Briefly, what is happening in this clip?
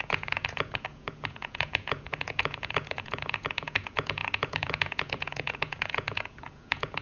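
Continuous fast typing on a GMK67 mechanical keyboard fitted with KTT Kang White linear switches and GMK Noel clone keycaps, with a three-layer tape mod and stock case foam: a dense stream of key clacks.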